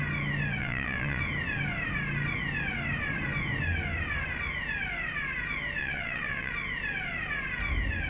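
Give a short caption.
Ferry vehicle-deck warning alarm sounding as the bow doors open and the ramp lowers: a falling tone repeated over and over without a break, over the steady low hum of the ship's machinery.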